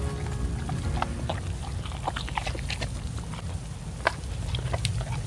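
A boxer dog eating and licking from a metal tin held in a hand: faint chewing with scattered small clicks.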